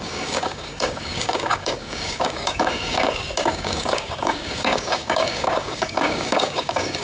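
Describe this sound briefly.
Hand-forged stock knife, its hooked end pivoting in a rebar loop, paring wood in repeated levered strokes.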